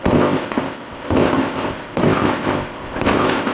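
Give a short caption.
Maxsem MC301 consumer fireworks cake (300 shots, 30 mm caliber) firing continuously.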